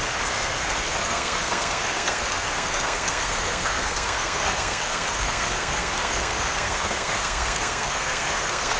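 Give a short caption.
Steady, even hiss with a few faint soft ticks, much like light rain falling.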